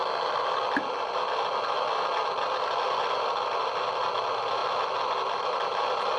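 Eberline E-140 Geiger counter with a pancake probe clicking so fast that the clicks run together into a loud, steady crackling hiss. This is a high count rate, about 20 millirem per hour, from the depleted uranium in the glaze of orange-red Fiesta Ware.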